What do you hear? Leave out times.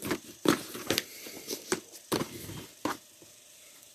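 Handling noise from a plastic Blu-ray case being handled and shut: a run of sharp plastic clicks and short rustles.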